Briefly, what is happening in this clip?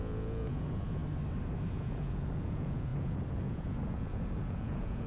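Honda NT1100's parallel-twin engine running at highway speed, its note climbing slowly and dropping back a few times as the throttle changes, over steady wind and road rush on the onboard microphone.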